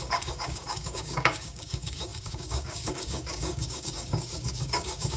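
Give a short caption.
Stone pestle (ulekan) grinding bird's-eye chilies and salt against a stone mortar (cobek).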